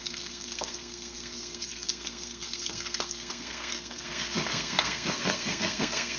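Salmon fillet frying in butter in a stainless steel pan, a steady sizzle. About halfway through the pan is shaken and the crackling grows busier and louder as the fillet slides loose, no longer stuck to the pan.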